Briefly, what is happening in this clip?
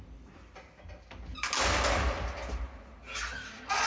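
Folding inner doors of an old elevator cab being pushed open and pulled shut by hand.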